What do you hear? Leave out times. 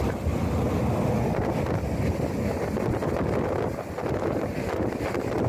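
Wind rushing and buffeting over the microphone of a phone filming from a moving vehicle, over the steady noise of the vehicle on the road.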